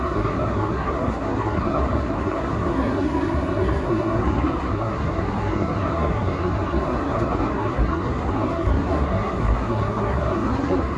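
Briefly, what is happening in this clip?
Yarra Trams A2-class tram running steadily along street track, a continuous rumble of wheels on rails and running gear heard from the front of the tram.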